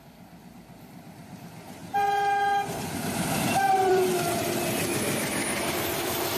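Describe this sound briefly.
A twin ALCO diesel–hauled express train passing at speed.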